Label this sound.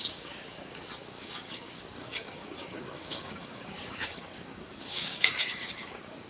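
crochet hook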